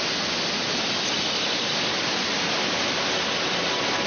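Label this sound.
waterfall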